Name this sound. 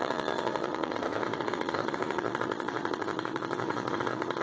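outboard motor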